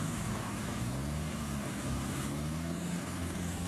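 Engine of a small tracked farm machine running under load as its tracks churn through deep mud, its note rising about a second in and then holding steady.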